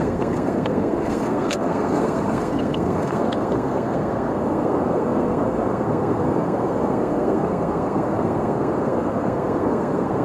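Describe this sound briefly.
River current rushing over shallow rocks: a steady wash of water.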